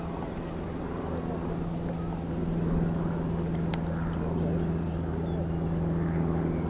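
Steady low engine hum, with faint handling of a fixed-spool reel as a small fish is wound in on a feeder rod, and one sharp click about three and a half seconds in.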